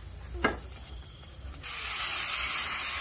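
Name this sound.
wok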